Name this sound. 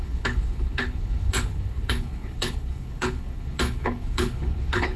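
metal tapping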